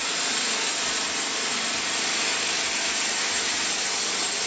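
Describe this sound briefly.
Logmaster band sawmill resawing a wooden beam: the band blade cutting steadily through the wood, loud and unbroken, with the machine running throughout.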